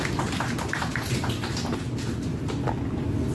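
Steady low rumble inside a passenger train carriage, with scattered light clicks throughout.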